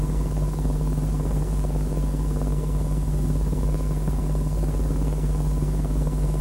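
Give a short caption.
Steady low electrical hum with a faint high tone above it, unchanging throughout and with no other sound.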